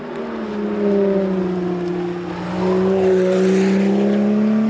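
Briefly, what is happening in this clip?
BMW M2's turbocharged straight-six at race pace, revving up through the gears with sharp drops in pitch at each shift and when lifting off for corners, repeated over several bends.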